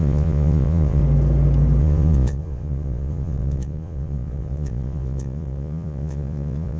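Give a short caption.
Short hook pick and tension wrench working the pin stack of a challenge lock cylinder: scattered light metallic clicks and ticks as the pick probes for a security T-pin. Under them runs a steady low hum that steps up and down in level several times.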